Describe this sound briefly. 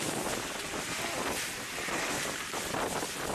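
Wind buffeting an action camera's microphone.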